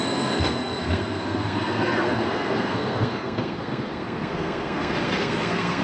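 Edinburgh tram, a CAF Urbos 3 electric tram, passing close by: a steady rumble of steel wheels on rail with a high, steady whine, and two sharp clicks about half a second in.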